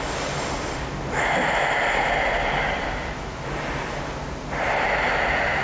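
A woman's slow, audible breathing, faint: soft hissing breaths a second or two long, one starting about one and a half seconds in and another near the end.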